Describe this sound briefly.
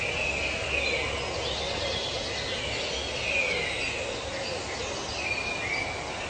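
Birds singing and calling.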